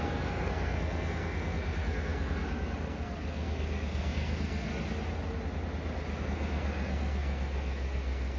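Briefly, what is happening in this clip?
Pakistan Railways diesel-electric locomotive's engine running at full throttle, a loud, steady, pulsing low rumble that swells and eases a little now and then.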